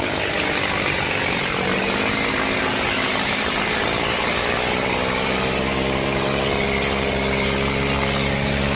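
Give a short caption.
Tractor diesel engines, an Eicher 557 and a Swaraj 855, running hard under heavy load as they pull against each other in a tug-of-war.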